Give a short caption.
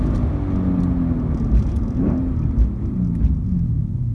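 Lexus IS F's V8 with an X-Force cat-back exhaust, heard from inside the cabin: idling at the line.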